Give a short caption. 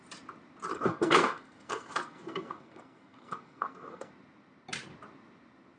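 Scattered knocks, clunks and rustles of someone handling objects off-screen in a small room.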